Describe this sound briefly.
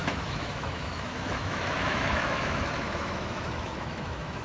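Heavy cargo truck's diesel engine running as the truck drives slowly past at close range, growing louder as it comes alongside and easing off as it moves away.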